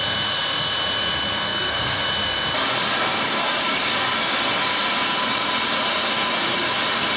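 SNCF 141R steam locomotive hissing steadily with escaping steam, a thin high tone over the hiss stopping about two and a half seconds in.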